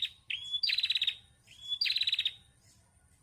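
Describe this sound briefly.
A female tailorbird calling.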